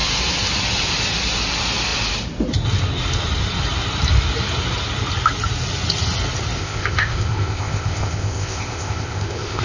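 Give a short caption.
Garden hose spray nozzle spraying water onto potted plants and leaves.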